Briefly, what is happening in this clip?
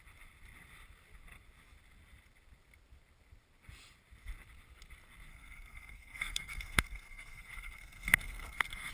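Downhill mountain bike rattling over rough, rutted dirt, with tyre noise, wind on the microphone and frequent sharp knocks from the frame and suspension.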